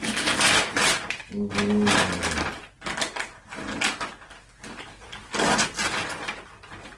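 Wrapping paper and tissue paper rustling and crinkling in repeated bursts as a present is unwrapped and a gift box is handled.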